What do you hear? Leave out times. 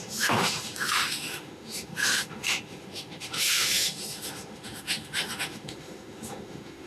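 Fine pen scratching on paper in short, irregular strokes while dots and small shapes are drawn.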